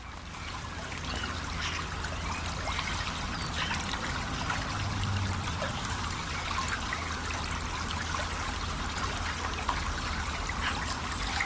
Soundscapes > Nature
A recording of water flowing through a small stream in a residential area.